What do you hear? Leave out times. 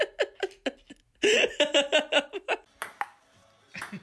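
A person laughing hard in quick, repeated bursts, in two fits.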